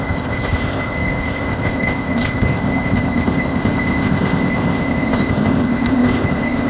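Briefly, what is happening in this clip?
Narrow-gauge passenger train's wheels squealing steadily against the rail as it rounds a tight curve, a single sustained high tone over the low rumble of the running cars.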